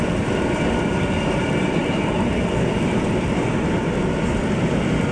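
Steady running rumble of an MRT-3 light rail train, heard from inside the car as it travels.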